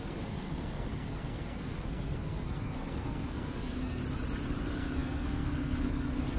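Road traffic with a small passenger shuttle van running close by; its steady engine hum comes in about three and a half seconds in as it draws alongside. A brief high squeal is heard at about the same time.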